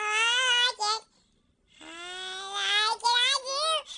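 A high-pitched voice sings two drawn-out, wavering phrases, the second beginning about two seconds in after a short pause.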